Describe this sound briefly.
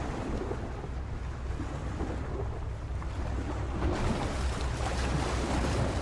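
Ocean surf.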